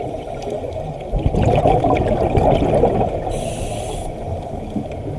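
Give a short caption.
Underwater water noise as heard by a submerged camera: a steady rushing churn.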